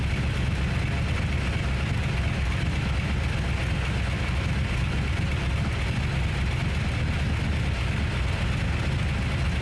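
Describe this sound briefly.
A 1964 Chevy Impala's carbureted engine running steadily with the hood open.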